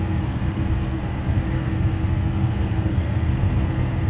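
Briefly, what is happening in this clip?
Airliner taxiing slowly on the ground, heard from inside the cabin: a steady jet-engine drone and low rolling rumble with a few constant humming tones, unchanging throughout.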